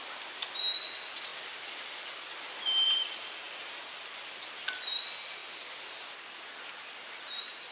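A bird repeating a short rising whistled call four times, about two seconds apart, over a faint background hiss, with a couple of soft clicks.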